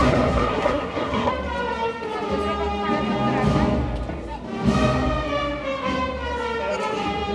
Final March of the easter procession on the streets of Madrid to Iglesia de San Miguel
Night on Sunday the 1th of April
recorded with Zoom H6 and created by Yanti Cornet